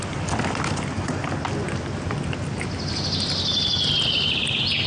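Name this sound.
bird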